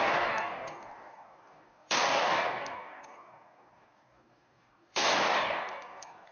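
Three shots from a Glock 20 10mm pistol, about two and a half to three seconds apart, each followed by a long echo that dies away over about two seconds.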